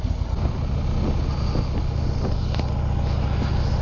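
Harley-Davidson touring motorcycle's V-twin engine running steadily under the rider, a deep even engine note with a haze of road noise above it.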